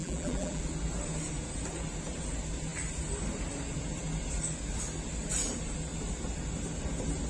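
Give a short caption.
Bakery machinery running steadily: a low motor hum and rushing rumble.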